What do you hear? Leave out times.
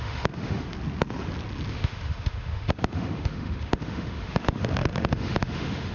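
Aerial fireworks display: shells bursting overhead in a dense, unbroken run of bangs and crackles.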